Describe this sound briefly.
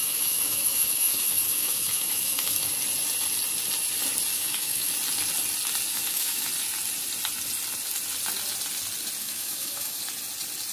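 Mackerel and curry leaves shallow-frying in coconut oil in an iron pan: a steady sizzle with small crackles and pops.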